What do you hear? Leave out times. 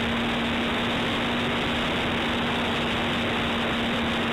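Parkzone T-28 Trojan RC plane's electric motor and propeller humming steadily under a loud rush of wind on the onboard camera's microphone. The pitch steps down and up slightly a few times with the throttle.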